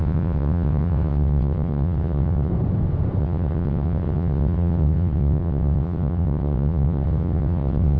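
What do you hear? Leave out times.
Steady road, tyre and wind noise inside a car cruising fast on a smooth highway.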